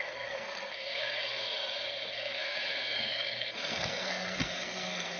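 Toy CAT excavator's battery-powered electric motors whirring through its plastic gears as it is worked from its wired remote; the pitch and pattern shift about three and a half seconds in as a different movement takes over.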